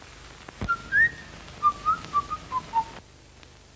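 A short whistled tune: one note sliding upward, then a quick run of short notes stepping down in pitch. It comes just after a dull thump about a second in.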